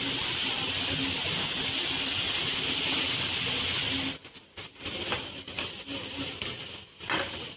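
Jalebi batter frying in hot oil in a pan: a steady sizzle that cuts off abruptly about four seconds in. After it, faint small handling sounds and one sharp clink of a spoon against the pan of sugar syrup near the end.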